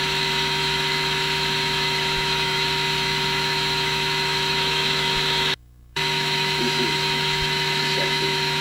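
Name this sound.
electrical hum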